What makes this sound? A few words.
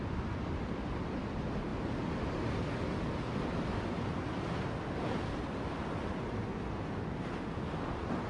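ocean surf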